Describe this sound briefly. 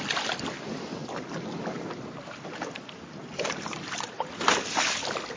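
A hooked barramundi splashing and thrashing at the surface beside the boat, in several bursts.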